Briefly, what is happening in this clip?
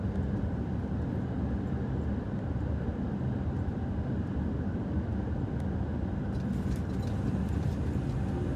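Steady low rumble of a road vehicle in motion: engine and road noise.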